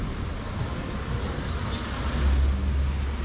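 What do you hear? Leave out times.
Street traffic with cars passing close.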